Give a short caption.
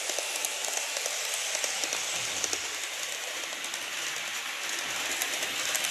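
N-scale model trains running on the layout's track: a steady rattle of small wheels with fine, rapid clicking over the rail joints.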